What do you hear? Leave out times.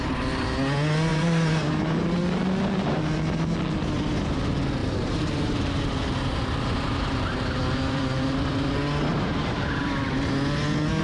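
Rotax 125 DD2 EVO two-stroke kart engine heard from onboard, pulling hard on track.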